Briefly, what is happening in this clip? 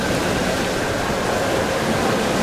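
Steady rush of splashing water from a sculpture fountain, an even hiss with no breaks.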